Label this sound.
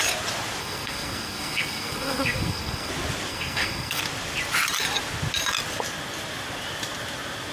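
spoon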